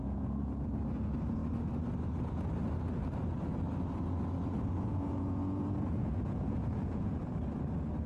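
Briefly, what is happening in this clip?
BMW R 1250 GS boxer-twin engine heard from on board at road speed, under steady wind noise. The engine note climbs in pitch several times as the bike accelerates.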